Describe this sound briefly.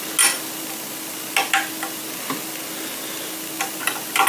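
Light, irregular metallic clicks and taps from fingers handling the small metal parts in the bobbin area of a Singer 401 sewing machine.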